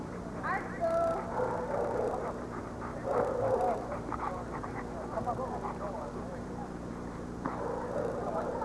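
Dogs barking now and then over the background chatter of people.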